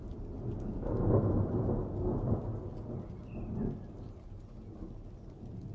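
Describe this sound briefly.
A peal of thunder.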